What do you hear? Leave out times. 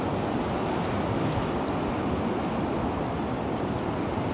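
Sea surf washing around shoreline rocks: a steady rush of water.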